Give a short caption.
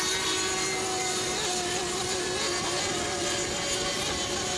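Radio-controlled racing model boats' small two-stroke engines running flat out, a steady high-pitched whine with more than one engine at slightly different pitches.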